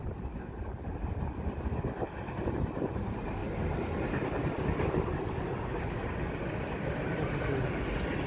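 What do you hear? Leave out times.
Freight train of covered wagons rolling through a station, a steady rumble of wheels on rails.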